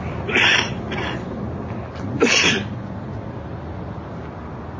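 A person coughing three short times close to the phone's microphone, the last cough the loudest, over a steady rushing background noise.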